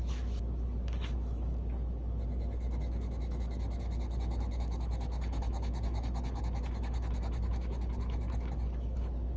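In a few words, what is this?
colored pencil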